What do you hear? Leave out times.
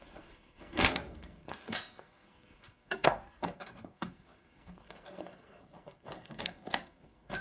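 Irregular clicks, cracks and scrapes of glued, stapled wooden door casing being pried and broken off the door jamb with a putty knife and by hand. A few sharp knocks stand out.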